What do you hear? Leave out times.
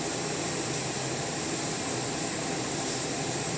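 Blue modular plastic conveyor belt of an automated pick-and-place assembly machine starting up.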